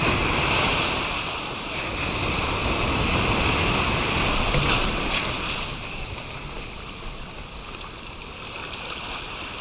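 Shorebreak surf washing and churning in shallow water around the camera, with wind on the microphone. The noise swells and eases as the waves come through, loudest about four seconds in and quieter near the end.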